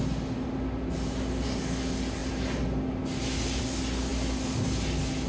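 Bursts of rushing hiss, like an air or spray jet, three in a row, the last lasting about three seconds, over a steady low machine hum.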